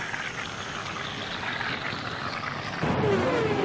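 A motor vehicle engine running behind a steady hiss. About three seconds in it grows louder and its pitch falls.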